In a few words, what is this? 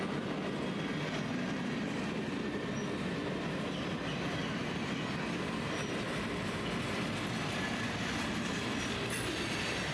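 freight train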